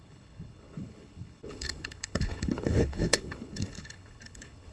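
Utility knife cutting and trimming a small black plastic part on a board: a run of sharp clicks and scraping cuts over about three seconds, loudest a little past the middle.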